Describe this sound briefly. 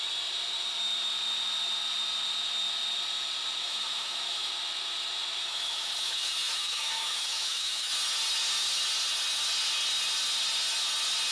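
Petrol block saw with a 4.5 hp Robin Subaru engine running and its 16-inch blade cutting concrete block.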